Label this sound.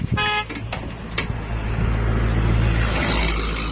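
vehicle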